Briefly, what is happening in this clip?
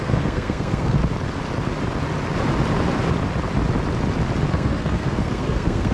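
Heavy rain falling steadily: a dense, even hiss of rain on surfaces.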